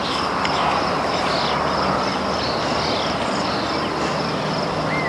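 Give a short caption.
Cricket chirping steadily in an even, high-pitched pulse, with scattered short higher calls now and then over a faint steady outdoor hiss.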